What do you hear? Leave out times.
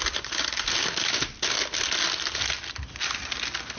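Parchment paper and aluminium foil crinkling and rustling as a filled pita wrap is rolled up tightly in them.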